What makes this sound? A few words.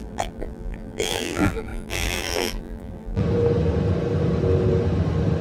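laughter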